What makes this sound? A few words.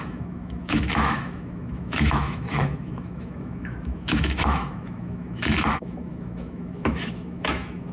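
knife chopping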